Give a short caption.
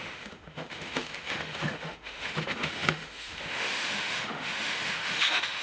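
Foam packing end caps and plastic wrap rubbing and scraping against a cardboard box as a boxed inkjet printer is slid out and lifted, with a few knocks.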